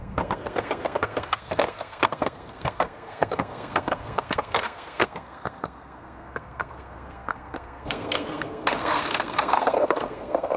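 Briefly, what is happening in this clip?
Skateboard on concrete and asphalt: a run of sharp clacks and knocks from the board's wheels and deck.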